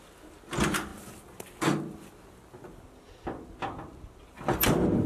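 Rear cargo door of a 1966 Chevrolet C10 panel truck being worked and shut: sharp clunks about a second apart, then the loudest, longer clatter near the end as the door closes and latches after sticking.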